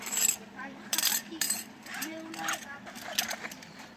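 Nylon webbing of a scuba weight belt being threaded through the slots of a lead weight, giving several short scraping and clicking handling sounds.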